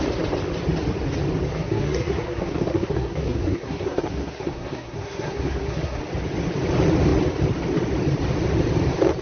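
Wind buffeting the microphone over the rush of rough sea around a bulk carrier under way, a dense, rumbling noise that swells and eases without any tones.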